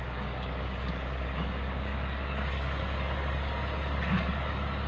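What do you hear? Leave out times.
Crawler bulldozer's diesel engine running steadily as the dozer pushes and levels earth.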